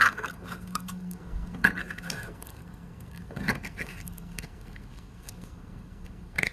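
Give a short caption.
Freshly sharpened lever-type can opener on a multi-tool punching and cutting around the rim of a steel soup can, making short metallic scraping clicks.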